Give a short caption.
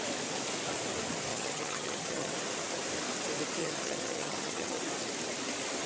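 Rushing water of a rocky stream running over boulders: a steady, even wash of water noise.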